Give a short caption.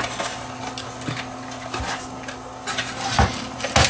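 Irregular clicks, knocks and clatter of a CRT monitor's chassis and cabinet parts being handled and fitted together during reassembly.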